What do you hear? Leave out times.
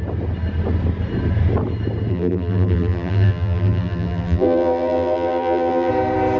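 Approaching Norfolk Southern freight train.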